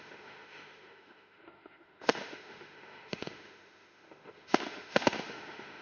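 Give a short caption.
A 9-shot, 500 g consumer fireworks cake (FF5050 Pro Series #5) firing heavy-loaded shells.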